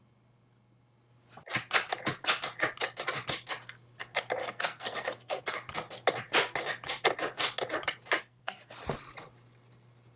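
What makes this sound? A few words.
metal scraping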